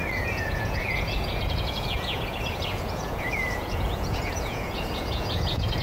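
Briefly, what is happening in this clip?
Small songbirds singing: chirps and fast trilled phrases that come in three bouts, over a low rumble that swells and fades.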